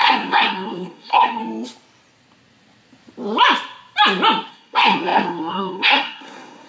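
Young puppy barking at a spring doorstop in play: a run of three or four barks, a pause of about a second and a half, then another run of five or six barks.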